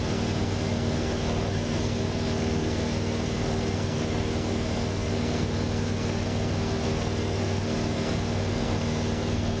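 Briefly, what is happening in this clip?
Cabin drone of a Mooney M20J 201 in flight: its four-cylinder Lycoming IO-360 engine and propeller running steadily, a constant low hum under an even rush of noise.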